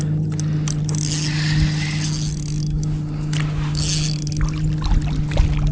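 Water splashing and sloshing beside a kayak as a hooked fish is fought toward a landing net, in two hissy rushes, with scattered clicks and a steady low hum underneath.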